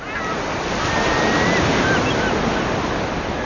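Ocean surf washing in a steady rush that fades in right at the start and begins dying away near the end, with a few faint high calls over it.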